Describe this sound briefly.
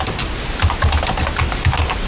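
Typing on a computer keyboard: a quick, irregular run of key clicks as a line of text is typed.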